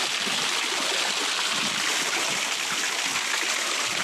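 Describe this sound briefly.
Steady splashing hiss of a small waterfall pouring off a rock ledge onto wet rocks below.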